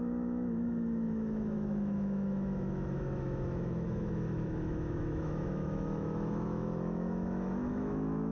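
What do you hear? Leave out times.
Race vehicle's engine running continuously at high revs.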